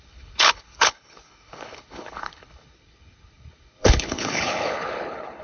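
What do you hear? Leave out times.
AK-pattern select-fire rifle shooting.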